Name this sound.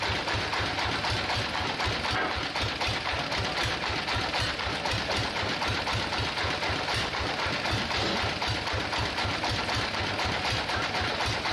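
engine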